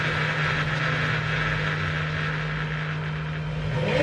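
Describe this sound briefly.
Electric motorcycle drive motor spinning the raised rear wheel, over a steady low hum.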